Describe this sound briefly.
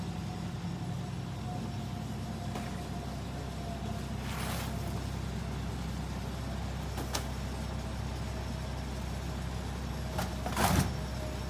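Mack LE rear-loader garbage truck's diesel engine idling steadily.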